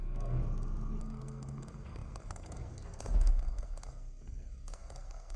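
A small chrome ball rolling across a hard, glossy floor, giving a quick run of light clicks over a steady low hum. A deep, heavy thud about three seconds in is the loudest sound.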